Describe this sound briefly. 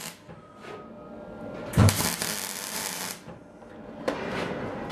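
MIG welder arc crackling in two runs.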